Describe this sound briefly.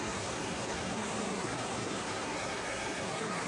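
Steady rush of a waterfall and fast stream pouring over rocks, an even, unbroken roar.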